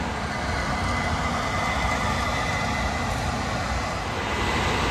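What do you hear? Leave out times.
A Case IH 8250 combine and a Case IH Magnum tractor pulling a grain cart run together at harvest, a steady heavy-machinery drone.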